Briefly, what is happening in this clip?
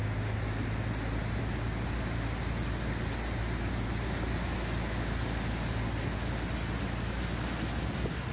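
A vehicle's engine runs with a steady low hum while its tyres push through floodwater on the road, throwing up a loud rushing, splashing noise.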